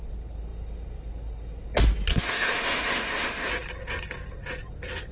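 A moderated .25-calibre AEA Challenger Pro precharged pneumatic air rifle fires once about two seconds in. About a third of a second later a second sharp crack follows, the pellet striking a hanging steel animal silhouette target, with a hiss dying away. Then come faint rhythmic scraping clicks, about three a second, as the struck target swings on its hanger.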